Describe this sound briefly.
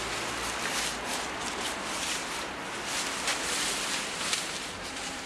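Silver fabric motorcycle rain-and-dust cover rustling as it is pulled and spread over a scooter, with many small crackles through the rustle.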